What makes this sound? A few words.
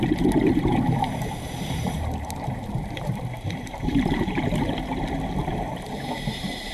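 water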